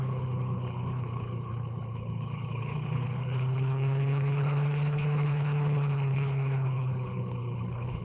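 Motorcycle engine running under way, its pitch falling and then rising again with the throttle, easing off briefly about half a second in and again near the end.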